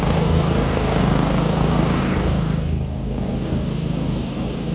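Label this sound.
brush mower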